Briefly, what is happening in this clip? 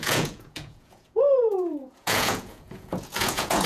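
Thin wood ceiling paneling being pried and ripped off a camper's roof in a run of cracking, splintering and tearing noises. The panels split and tear rather than coming off clean, with parts staying stuck to the surface.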